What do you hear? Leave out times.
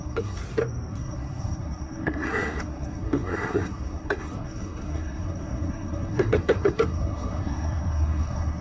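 Handling sounds of epoxy being poured from a plastic bucket and spread with a hand tool over the countertop.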